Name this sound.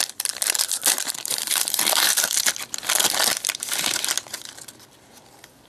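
foil wrapper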